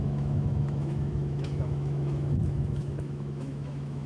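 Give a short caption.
A steady low mechanical hum, like an engine running nearby.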